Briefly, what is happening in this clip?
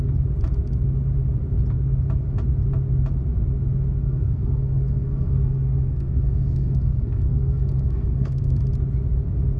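Steady low cabin rumble inside an Airbus A330-200 taxiing with its engines at idle.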